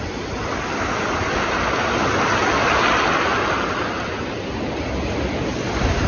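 Small waves washing in on a pebble shore, the surf swelling around the middle and easing off again. Low rumbles of wind buffeting the microphone come at the start and again near the end.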